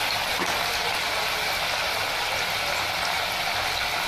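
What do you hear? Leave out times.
Sweet pumpkin and wheat-flour fritters deep-frying in a kadhai of hot oil: a steady sizzling hiss.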